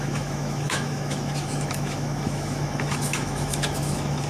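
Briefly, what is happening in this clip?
Scattered small plastic clicks and taps as the RAM slot latches are pressed open and memory modules are handled on a Dell Optiplex 980 motherboard.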